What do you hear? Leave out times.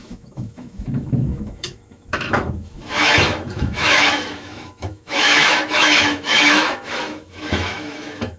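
Flanged linear bearings of a 3D printer's print bed sliding up and down 12 mm hardened-steel Z-axis rods.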